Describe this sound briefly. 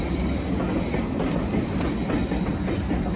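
Steam tank engine and its passenger coaches rolling past at close range.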